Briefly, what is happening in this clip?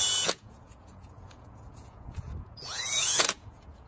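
Cordless impact wrench running in several short bursts, its motor pitch gliding up and down, as the wheel's lug bolts are run in and tightened.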